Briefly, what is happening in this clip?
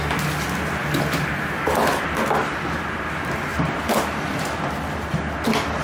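Scattered knocks and clatters of a steel cleaver and cut watermelon rind on a wooden cutting board and tabletop, about eight in all.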